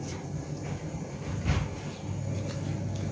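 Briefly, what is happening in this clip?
Low steady hum of an aquarium pump.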